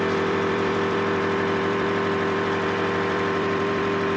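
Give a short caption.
Suction pump of a facial treatment machine running with a steady, even hum while its handpiece is worked over the skin.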